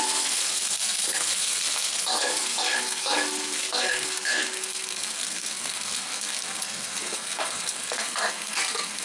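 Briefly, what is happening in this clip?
Eggs sizzling steadily in hot oil in a steel wok.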